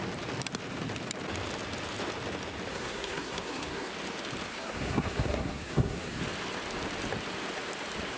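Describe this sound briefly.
Thunderstorm: rain falling steadily.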